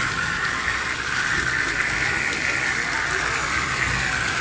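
Battery-powered Thomas toy train running around a plastic track, its small motor and gears giving a steady whir that rises and falls a little in pitch.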